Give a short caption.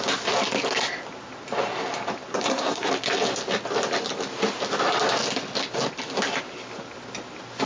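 Scissors slitting the packing tape on a cardboard shipping box: irregular clicks and scraping of tape and cardboard, in several strokes.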